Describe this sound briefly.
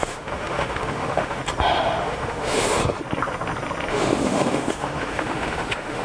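Close-miked eating sounds: ramen noodles from budae jjigae slurped several times in loud, hissing pulls, with chewing in between.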